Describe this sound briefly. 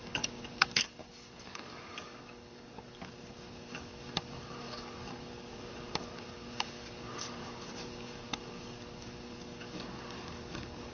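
Hands handling a paper template and a wooden CO2 dragster body on a wooden workbench: paper rustling and scattered small clicks and taps.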